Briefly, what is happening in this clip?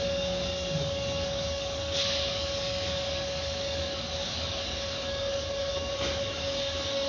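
Automatic car wash machinery heard from inside the car.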